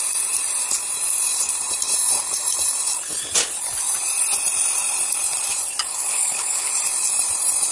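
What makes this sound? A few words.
welding torch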